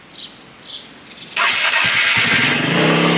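Motor scooter engine starting about one and a half seconds in, then running steadily as the scooter pulls away.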